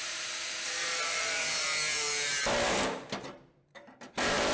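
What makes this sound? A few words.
angle grinder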